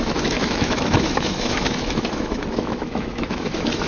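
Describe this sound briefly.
An electric mountain bike ridden down a rough trail: wind rushing over the camera microphone, with the bike clattering and rattling over rocky ground.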